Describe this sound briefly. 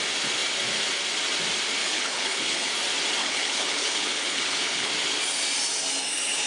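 Makita portable table saw running and cutting reclaimed wooden floorboards.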